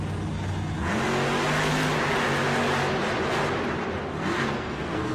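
Monster truck engines revving hard, rising in pitch about half a second in and again twice near the end.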